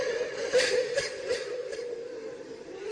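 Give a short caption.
A man weeping during a pause in Quran recitation.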